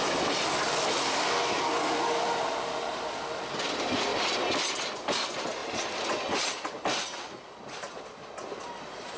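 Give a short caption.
Railroad cars rolling directly overhead, heard from between the rails: steel wheels grinding on the rails with sharp clickety-clack clacks as the wheel sets cross rail joints. The sound swells and fades several times as successive cars and their trucks pass.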